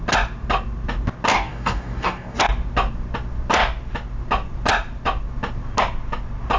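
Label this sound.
practice pad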